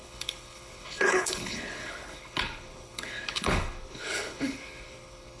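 Scattered short knocks, rustles and breaths, the loudest a little over a second in, as a just-chugged soda can is lowered and set down.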